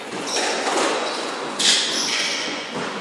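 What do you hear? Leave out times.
Squash rally: the ball struck by rackets and knocking off the court walls, about six sharp echoing hits, with short high squeaks of shoes on the court floor between them.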